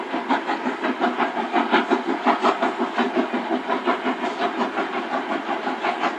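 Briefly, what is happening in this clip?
Steam train.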